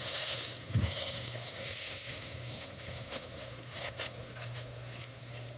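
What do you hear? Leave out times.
Tomato plant leaves and stems rustling and tearing in short bursts as ripe tomatoes are pulled off by hand.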